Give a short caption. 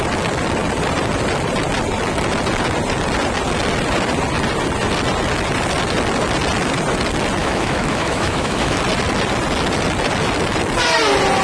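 Passenger train running at speed, heard from an open coach door: a steady rush of wind on the microphone over the rumble of the wheels on the rails.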